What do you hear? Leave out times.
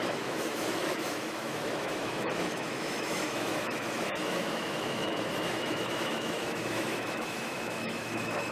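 New York City subway train running into the station and past along the platform: a loud, steady rumble of steel wheels on rail. A thin, high wheel squeal rides over it and shifts pitch a few times.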